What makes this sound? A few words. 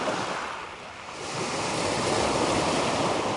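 sea waves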